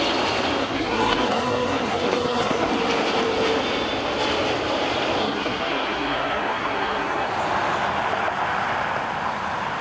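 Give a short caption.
Jet engines of a Boeing 777-300ER passing low on final approach, with tones falling in pitch as it goes by. The roar continues through touchdown and swells again after the wheels are on the runway.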